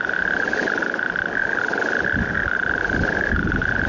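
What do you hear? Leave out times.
Natterjack toads calling, their trills running together into a steady, unbroken churring rattle.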